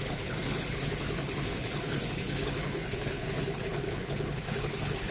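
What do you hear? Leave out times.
Boeing B-17 bomber's Wright R-1820 nine-cylinder radial engines running at a steady idle just after startup.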